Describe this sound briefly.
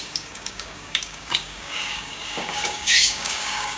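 Metal tongs clinking against a steel wok as battered banana fritters are lifted out of hot frying oil, the stove just switched off.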